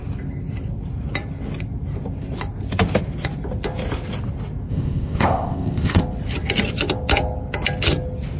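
Small screwdriver clicking and scraping against the plastic electrical connector on a turbo boost actuator as its locking clip is prised up and the connector worked off. Scattered light clicks, with one sharper click with a short ring about five seconds in and a quick run of clicks after it.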